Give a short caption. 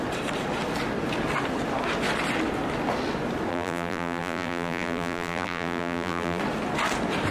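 Background room noise of a lecture room during a lull, with scattered light clicks and knocks.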